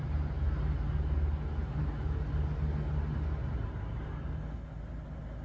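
V/Line VLocity diesel multiple unit's engines running with a steady low hum and rumble at the platform. The hum eases off near the end.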